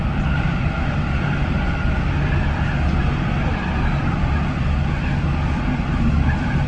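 Alstom Citadis 302 tram running at speed, heard from inside the driver's cab: a steady running noise of wheels on rail with a constant low hum.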